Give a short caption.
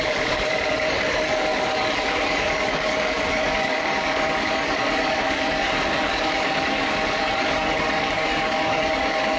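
Large log band sawmill running, with a steady whine over a mechanical hum.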